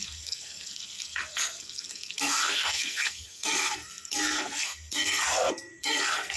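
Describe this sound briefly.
Steel spatula stirring and scraping wet poppy-seed paste and fried ridge gourd in a hot metal kadai, with the food sizzling.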